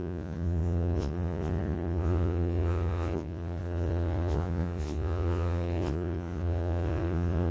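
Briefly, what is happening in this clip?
MBK Booster scooter's two-stroke engine under way, its pitch rising and falling as the throttle is opened and eased several times.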